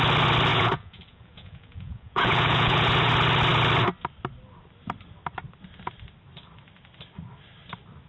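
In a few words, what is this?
airsoft gun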